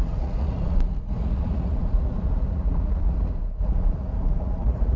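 Car driving on the highway, heard from inside the cabin: a steady low rumble of road and engine noise.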